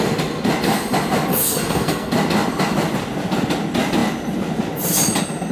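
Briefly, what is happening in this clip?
R211A subway train accelerating out of the station: its motors whine, rising in pitch as it pulls away.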